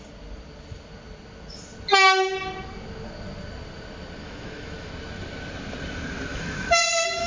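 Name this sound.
train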